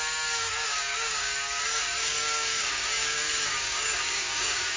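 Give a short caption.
Handheld electric power tool working on a steel tube.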